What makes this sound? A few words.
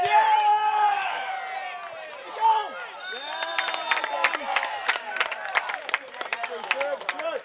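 crowd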